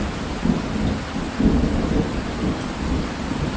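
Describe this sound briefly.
Steady pink-noise hiss.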